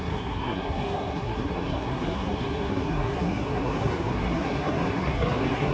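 BEML-built metro train running slowly along the platform: a steady low rumble and hiss that grows slightly louder.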